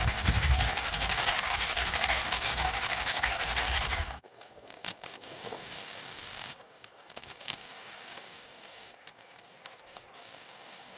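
Green plastic gold pan shaken and swirled in a tub of water: water sloshing, with gravel and paydirt rattling in the pan as it is washed. It is louder for the first four seconds, drops off suddenly, then continues quieter with scattered clicks.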